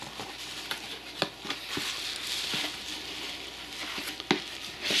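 Bubble wrap and a cardboard box rustling and crinkling as hands lift a wrapped portable tire inflator out of the box. Scattered light clicks run through it, with a sharper tap about four and a half seconds in.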